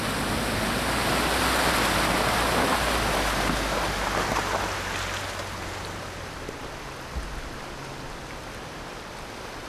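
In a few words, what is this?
SUV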